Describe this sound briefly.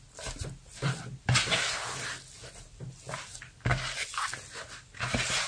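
Red silicone spatula folding stiff chocolate chip cookie dough in a mixing bowl: irregular scraping and smearing strokes against the dough and bowl.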